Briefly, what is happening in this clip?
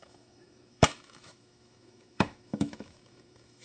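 Sharp clicks and knocks from a metal Blu-ray steelbook case and its clear plastic disc tray being opened and handled, about half a dozen spread apart with quiet between.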